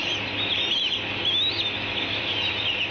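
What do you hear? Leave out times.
Bird-of-prey chicks in the nest chirping steadily while being fed, typical of begging calls, with frequent short rising notes.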